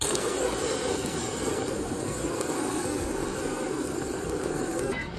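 A steady, dense rushing noise that stops abruptly about five seconds in, followed by a child's voice near the end.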